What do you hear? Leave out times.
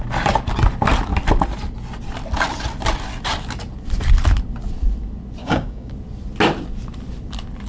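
Plastic wrap and foil card packs tearing and crinkling as a 2020 Panini Prizm football box is opened and its packs handled, with irregular crackles and a few sharper snaps.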